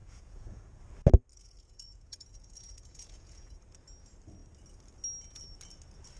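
A single loud thump about a second in, then the cams and carabiners racked on a climbing harness clinking and jingling in many small metallic clicks as the climber's hand works through the rack.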